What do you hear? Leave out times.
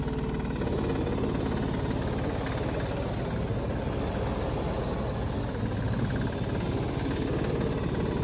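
Star JRB0710 self-propelled baler's engine running steadily.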